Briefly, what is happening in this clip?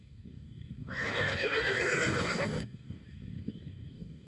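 A horse whinnying close by.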